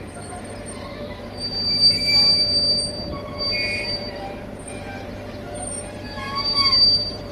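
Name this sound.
train wheels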